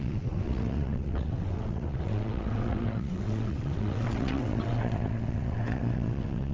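Jet ski engine running at speed, its pitch rising and falling with the throttle. Wind buffets the microphone and spray hisses, with a few knocks as the hull hits the chop.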